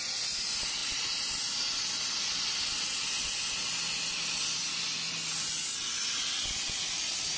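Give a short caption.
CNC plasma cutter's torch cutting 10 mm carbon steel plate.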